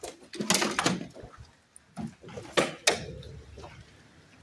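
Clusters of sharp knocks and rustling of gear being handled, about half a second to a second in and again around two to three seconds in.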